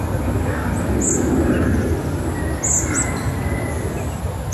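Outdoor ambience of steady low background noise, with short high bird chirps heard three times, about a second and a half apart.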